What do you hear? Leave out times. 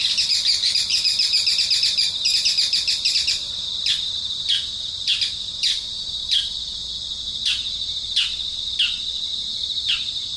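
Insects droning steadily on one high pitch.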